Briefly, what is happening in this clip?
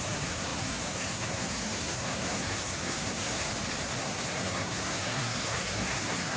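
Iguazú Falls: a large waterfall's loud, steady rush of falling water.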